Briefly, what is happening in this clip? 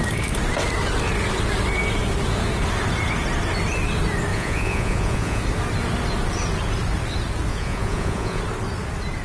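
Outdoor garden ambience: small birds chirping repeatedly over a steady low rumble.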